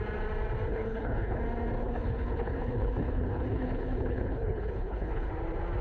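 Racing go-kart engines at speed, heard from onboard a kart: the engine note holds fairly steady with slight rises and falls through the corners, and another kart's engine is heard close ahead.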